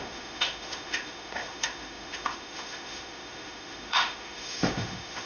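Small plastic clicks and taps from handling a Google Wifi unit and plugging its power cable into the port on its base, with one sharp click about three and a half seconds in and a soft thump a moment later.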